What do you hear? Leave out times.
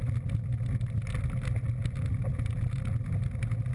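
Steady low drone of a vehicle under way, engine and road or wind noise at an even, unchanging pace.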